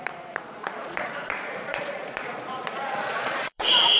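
Handclaps in a steady rhythm, about three a second at first and then spacing out, ringing in a large gymnasium, while a voice calls out a held, slowly falling note near the start. The sound cuts out shortly before the end.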